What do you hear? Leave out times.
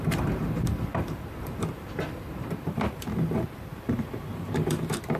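Ratchet click of a Haller alarm clock movement snapping against its ratchet wheel as the mainspring is let down step by step with a screwdriver.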